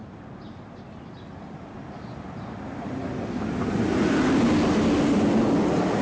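A passing train: a rumbling rush that swells over a couple of seconds to a loud peak, then cuts off suddenly near the end.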